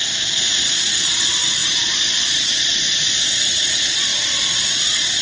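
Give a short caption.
Cicadas in chorus: a continuous high buzz.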